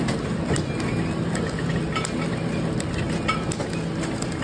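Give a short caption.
Soap-bar flow-wrapping machine running: a steady mechanical hum with repeated short clacks as its chain conveyor pushes green detergent bars into the wrapper film.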